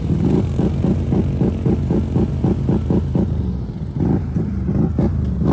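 Can-Am ATV engine working hard under throttle as the quad churns through deep mud and water, its note pulsing rapidly, easing briefly about three and a half seconds in before picking up again.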